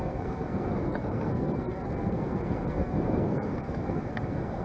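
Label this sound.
wind noise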